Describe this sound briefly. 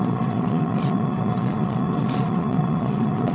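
Steady machine hum made of several fixed tones.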